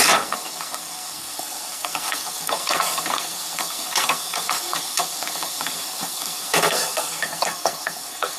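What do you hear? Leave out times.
Vegetables sizzling in a frying pan while a wooden spatula stirs and knocks against the pan, giving many sharp clicks over a steady hiss.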